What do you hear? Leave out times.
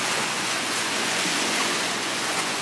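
Small sea waves breaking and washing up over sand in a steady rushing wash that swells and eases.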